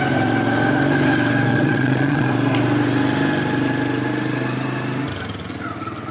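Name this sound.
vehicle engine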